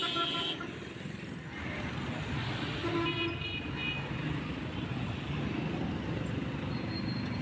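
Busy street traffic heard from the open back of a moving cargo vehicle: a steady engine and road rumble, with vehicle horns honking twice, a short toot just after the start and another about three seconds in.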